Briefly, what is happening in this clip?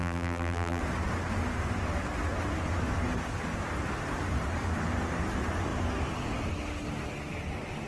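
Small motorboat under way: a steady low engine hum mixed with the rush of water churning in its wake.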